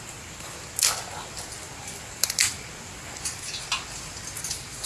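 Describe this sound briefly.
Dry twigs and kindling being snapped and handled by hand: a string of sharp, irregular snaps and cracks.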